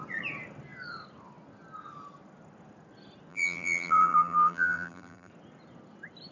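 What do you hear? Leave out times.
Pied butcherbird singing.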